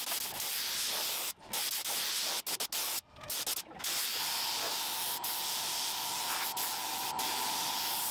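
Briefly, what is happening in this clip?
Compressed-air gravity-feed spray gun hissing as it sprays paint, cutting off and restarting many times as the trigger is released and pulled.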